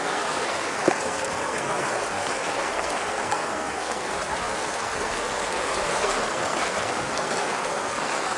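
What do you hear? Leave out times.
Steady rush of whitewater river rapids.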